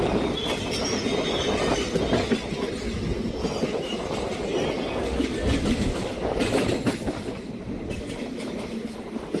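Train running on the track, its wheels clattering steadily over the rails with irregular clicks.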